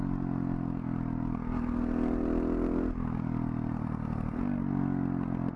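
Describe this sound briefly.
A KTM 690 SMC R's single-cylinder engine through an Arrow Thunder slip-on exhaust with its dB-killer fitted, heard from the rider's backpack while riding. The revs climb and fall again and again.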